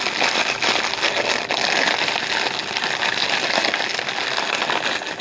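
Packaging crinkling and crackling as it is handled and gathered together, a dense run of small crackles and clicks that fades near the end.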